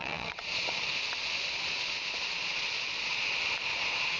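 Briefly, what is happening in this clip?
FS Class 640 steam locomotive venting steam with a steady hiss, from its open cylinder drain cocks.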